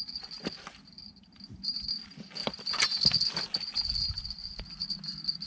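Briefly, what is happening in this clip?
Spinning reel's drag buzzing in a steady high tone, with brief gaps, as a hooked carp takes line. Sharp clicks and knocks from the rod and reel being handled run through it.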